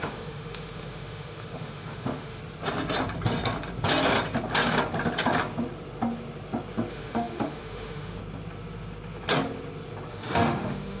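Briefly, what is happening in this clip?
Hitachi crawler excavator's diesel engine running steadily under load while it digs. The bucket gives repeated short knocks and scrapes as it bites into and dumps earth.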